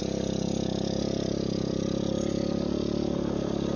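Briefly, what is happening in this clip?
Xpro Sail 125cc pit bike's single-cylinder four-stroke engine running under a rider.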